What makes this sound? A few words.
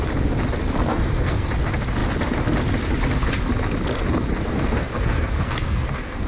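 mountain bike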